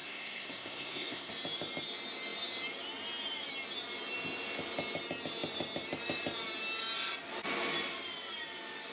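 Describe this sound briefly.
Angle grinder with a cutoff disc cutting through lawnmower-blade steel. The cut runs steadily, with a few short breaks where the disc comes out of the steel and the motor's pitch shifts.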